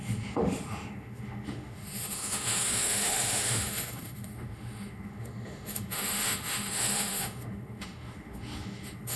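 Thin plastic bag rustling and crinkling as chunks of raw pork belly are dropped into it inside a glass bowl, in two spells, with a single sharp knock about half a second in.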